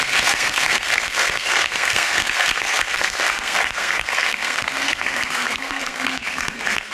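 Audience applause: dense, loud clapping that starts up right after a speech ends and thins out gradually toward the end.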